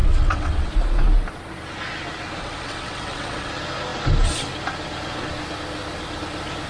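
Car interior noise while driving slowly: a steady low hum from engine and tyres. Several heavy low thumps come in the first second and a half, and one more about four seconds in.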